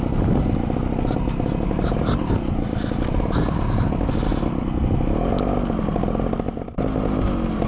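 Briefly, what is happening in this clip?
Engine of a 2008 GasGas 280 two-stroke trials motorcycle running at low speed, with the revs blipped up and down several times, in short rising and falling bursts, during slow tight turns.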